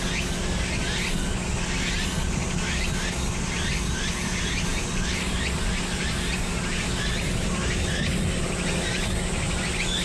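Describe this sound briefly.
Outdoor ambience.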